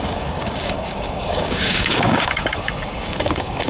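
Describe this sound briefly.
Leafy plants rustling in short bursts as they brush past.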